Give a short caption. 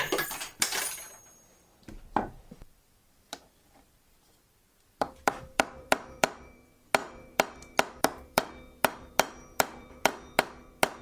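Irregular scraping and clicking of hand-tool work on the clamped knife handle.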